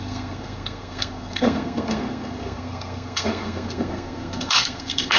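Plastic housing of a GFCI outlet clicking and snapping as its back is worked off. A soft knock comes about one and a half seconds in, then three sharp snaps in the last two and a half seconds, the last two the loudest.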